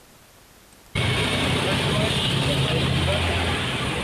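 Street recording that cuts in abruptly about a second in: a motor vehicle's engine running with people's voices over it.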